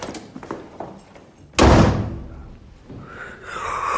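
A door slams shut about one and a half seconds in, after a few faint knocks and shuffles. Near the end a man's long, breathy yawn begins and grows louder.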